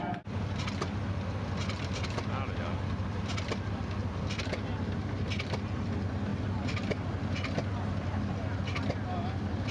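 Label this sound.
stationary engine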